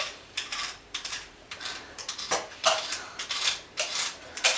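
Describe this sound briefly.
Irregular clicking and clinking of small hard objects.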